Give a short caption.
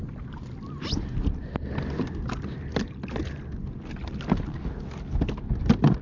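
Water splashing and sloshing, with scattered sharp knocks, as a hooked snook is fought and brought in at the side of a kayak.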